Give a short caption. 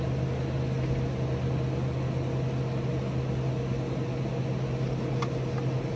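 A steady low mechanical hum, like a motor running, with a thinner higher tone above it.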